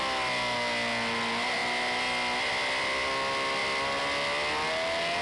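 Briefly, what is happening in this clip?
Honda CB600F Hornet's inline-four engine running on the move.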